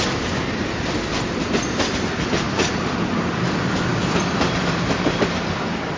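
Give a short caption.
Amtrak passenger cars rolling past at speed, steel wheels clacking over rail joints through a steady rolling rumble.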